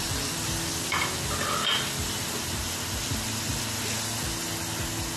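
Minced beef and freshly added diced onions sizzling steadily as they fry in a pan. A wooden spatula scrapes against the pan twice, about one and two seconds in.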